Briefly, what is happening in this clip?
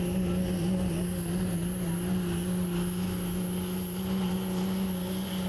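2005 Dodge Ram's 5.9-litre Cummins turbo-diesel pulling a weight-transfer sled at full throttle, held at high revs with a steady high turbo whistle.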